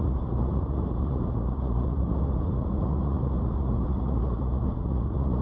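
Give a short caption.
Steady road noise from a car driving at city speed: tyres on asphalt with wind, an even sound that does not change.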